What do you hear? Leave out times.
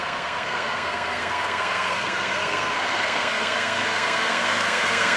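Heavy trucks with open exhaust pipes driving past one after another.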